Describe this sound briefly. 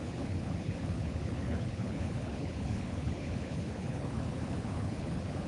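Waterfall pouring into a rock plunge pool: a steady, loud rush of falling water.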